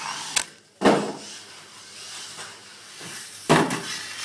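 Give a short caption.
Small electric radio-controlled buggies running on a carpet track, their motors whining, with about six loud, sharp noises as cars come close to the microphone or strike it.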